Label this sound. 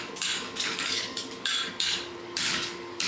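hammer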